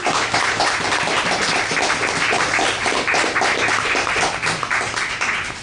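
Audience applauding, dense hand claps that fade out near the end.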